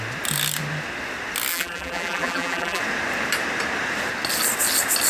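Hand ratchet working a fastener on a turbocharger. A couple of short scrapes of tool on metal come first, then fast, dense ratchet clicking starts near the end.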